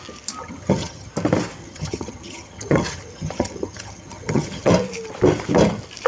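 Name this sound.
hand mixing food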